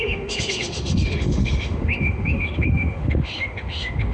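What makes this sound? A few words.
songbird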